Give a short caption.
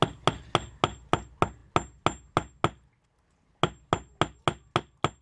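Hammer striking copper wire on a round steel block.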